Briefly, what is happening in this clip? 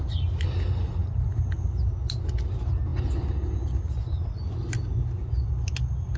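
Scattered sharp clicks from a plastic wiring connector and pin-removal pick being handled, over a steady low rumble with birds chirping faintly.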